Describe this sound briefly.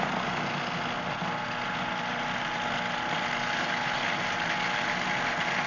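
Food processor motor running steadily, blending arugula pesto while olive oil is poured in through the feed tube.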